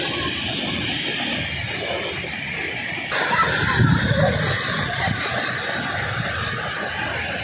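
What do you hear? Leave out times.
Outdoor ambience.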